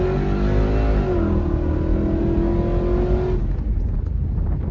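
High-horsepower 1999 Chevy S10 street truck's engine running hard at high revs during a pass, with a short dip in pitch about a second in. The engine note cuts off sharply about three and a half seconds in.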